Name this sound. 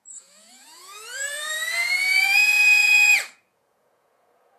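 brushless motor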